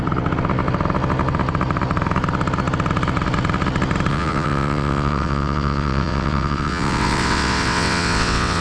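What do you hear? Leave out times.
Dirt bike engine revving up and down as the bike is ridden hard around a motocross track.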